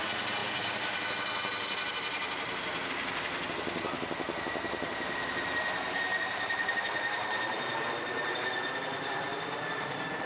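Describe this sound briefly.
Boeing CH-47 Chinook tandem-rotor helicopter climbing and flying away: fast, steady rotor chop over the whine of its twin turboshaft engines, with tones that slowly slide in pitch as it moves off.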